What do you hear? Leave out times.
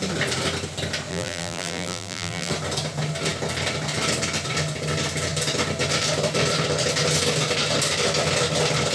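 Popcorn machine kettle popping corn.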